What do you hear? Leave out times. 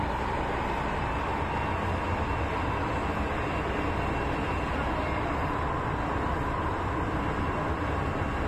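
Cabin noise of an MTR M-Train metro car running through a tunnel: a steady rumble of wheels on rails and car body.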